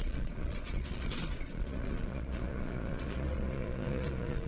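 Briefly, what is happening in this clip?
City bus in motion heard from a passenger seat: steady engine and road rumble with light rattles and a faint whine that shifts in pitch.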